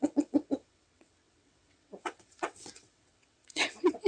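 Domestic hens clucking: a quick run of about half a dozen clucks in the first second, then a few scattered clucks in the second half.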